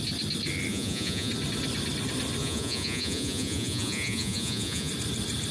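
Crickets chirping at night: a steady high trill, with short clusters of three or four chirps every few seconds.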